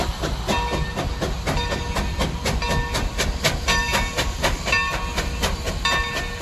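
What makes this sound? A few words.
steam train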